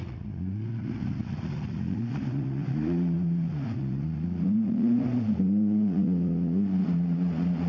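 2000 Ford Explorer's engine revving up and down several times on an off-road trail. It then holds high revs for a couple of seconds before dropping back near the end.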